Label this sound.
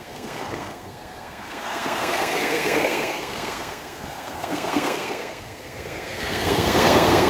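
waves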